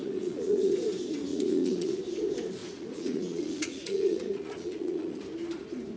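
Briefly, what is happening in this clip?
Buchón gaditano pouter pigeons cooing without a break, deep rolling coos overlapping one another, with faint higher chirps and a few light clicks over the top.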